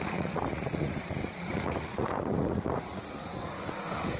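Small quad ATV engines running steadily as the quads ride away across the dirt, with a louder surge about two seconds in.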